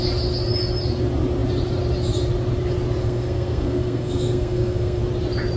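Steady low outdoor rumble with a constant hum, like distant traffic, with a few faint high chirps scattered through it.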